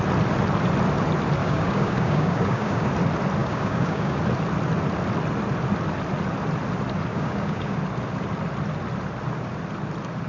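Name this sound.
stream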